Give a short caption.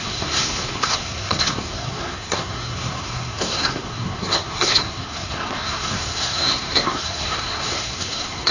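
Stir-fry sizzling in a wok, with a metal spatula scraping and knocking against the pan as the food is tossed.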